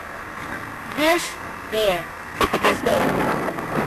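Short voice sounds from a person right at the microphone over a steady hiss, with a few sharp knocks about a second before the end, followed by a brief burst of noise.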